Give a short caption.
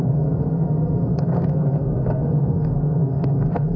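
Steady low wind and road rumble on the microphone of a camera riding on a moving bike.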